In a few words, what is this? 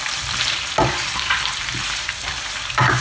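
frying pan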